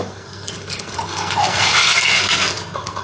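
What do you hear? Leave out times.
Dry whole red chillies rustling against each other and the steel mixer-grinder jar as they are packed into it, in three bursts of dry rustling with small clicks.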